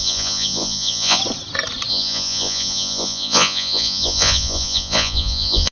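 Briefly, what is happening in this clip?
A hoe blade chopping into dry, hard ground, each stroke a sharp strike.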